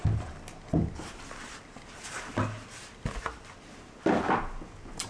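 Wooden display case being handled on a wooden table: several short knocks and thumps spread through, with light rubbing between them, as the case is moved and lifted.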